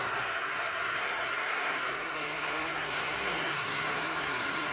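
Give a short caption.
Briggs & Stratton overhead-valve small engine, swapped from a pressure washer onto a log splitter, running steadily at constant speed and driving the splitter's hydraulic pump, with a steady high whine over the engine note and a couple of brief dips in level.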